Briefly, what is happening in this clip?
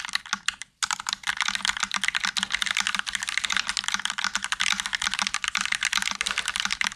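Fast, continuous typing on a Kemove K68SE mechanical keyboard: a dense stream of keystrokes.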